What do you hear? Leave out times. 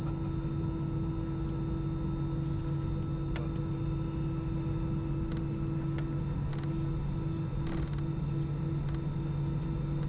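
Airbus A319 cabin noise on the ground with the jet engines at idle.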